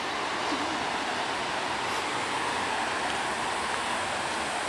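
Dam water rushing in a steady, even stream of noise that swells a little at the start.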